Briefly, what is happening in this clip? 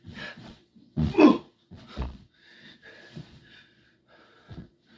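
A person's body bumping and landing on a box-spring bed, with rustles and creaks from the mattress.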